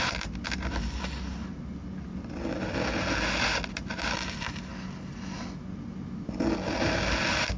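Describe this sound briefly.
A plastic knife slicing again and again through a block of kinetic sand.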